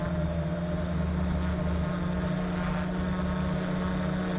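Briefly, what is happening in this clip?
F450 quadcopter's brushless motors and propellers running steadily, heard from the camera mounted on the drone itself, a loud multi-tone buzz with small shifts in pitch as the throttle changes.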